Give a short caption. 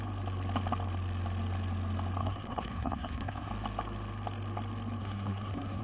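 Engine of the recording vehicle running steadily while driving, its low note shifting a couple of times, with scattered clicks and rattles.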